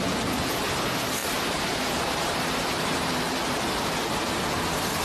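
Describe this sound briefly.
Steady outdoor background hiss.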